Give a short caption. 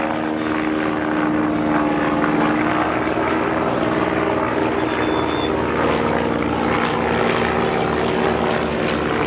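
A de Havilland Chipmunk's piston engine and propeller in a low flyby, a steady drone whose pitch shifts a few times as the plane passes.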